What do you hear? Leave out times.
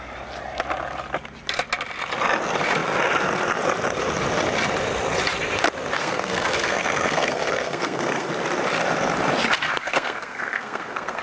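Skateboard wheels rolling over brick paving, a continuous rough rattling roll, with several sharp knocks of the board scattered through it.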